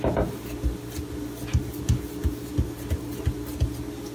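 Soft, even thuds, about three a second, of a hand patting and pressing biscuit dough flat on a granite countertop. A sharper knock comes just after the start.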